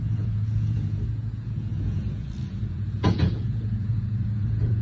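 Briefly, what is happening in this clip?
An engine running steadily at idle, its low hum swelling and easing.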